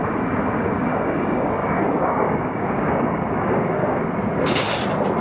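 Boeing KC-46A Pegasus's two Pratt & Whitney PW4062 turbofans at climb-out power after takeoff: steady, loud jet engine noise with a faint thin whine above it. A brief hiss comes in about four and a half seconds in.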